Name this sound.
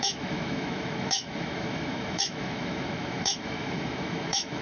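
spark gap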